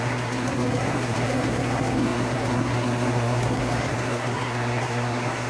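1933 Frigidaire condensing unit running, its repulsion-induction motor driving the freshly charged compressor with a steady hum.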